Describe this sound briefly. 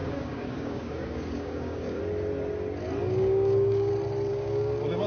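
Boat engine running steadily, heard from on board.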